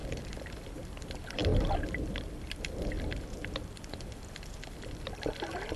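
Underwater sound picked up by a submerged camera: a scatter of faint clicks and crackles with low gurgling swishes of moving water, the loudest swish about one and a half seconds in.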